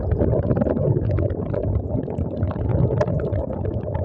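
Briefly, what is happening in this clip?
A small motorcycle riding through water on a flooded dirt track: wind buffeting the microphone, with the tyres splashing and crackling through puddles over the engine running.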